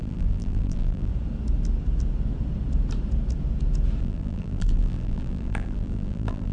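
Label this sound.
computer keyboard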